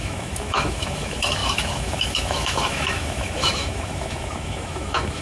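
Spoon and chopsticks clinking against bowls and a metal pot during a meal. One sharp clink comes about half a second in, then a quick run of lighter clinks over the next two seconds, then two more spaced well apart.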